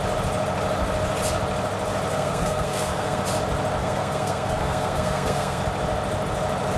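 Steady machine hum with a constant mid-pitched tone and a low rumble underneath, with a few faint crinkles of a plastic fish bag being handled about one to three seconds in.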